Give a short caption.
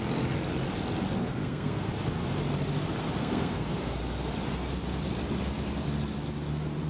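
Street traffic with a city bus's diesel engine running close by, a steady low engine hum over the general road noise.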